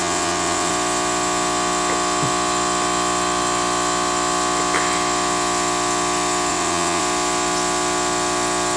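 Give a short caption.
Aquarium pump running: a steady electric hum made of several held tones.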